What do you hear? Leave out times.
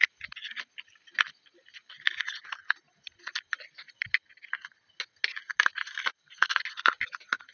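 A pointed metal tool scraping and digging crumbly white polystyrene foam out of a hardened M-seal epoxy putty pot.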